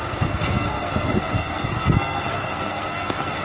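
Aquarium diaphragm air pumps humming steadily as they inflate a paddling pool, with a few short low thumps, the loudest about one and a half seconds in.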